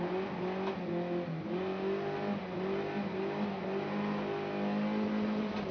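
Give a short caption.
Folk-race car's engine heard from inside the cabin, under load and revving, its pitch dropping and climbing again several times as the driver lifts, shifts and accelerates.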